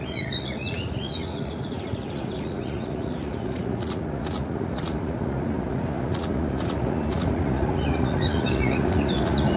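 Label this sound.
birds, train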